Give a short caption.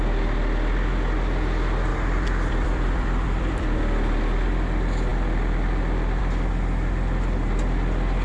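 Volvo G710B motor grader's diesel engine running steadily under load as the grader moves along and its blade scrapes through gravel.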